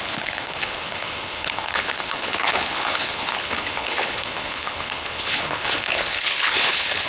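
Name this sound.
plastic bag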